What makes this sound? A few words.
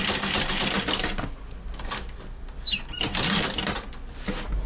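sewing machine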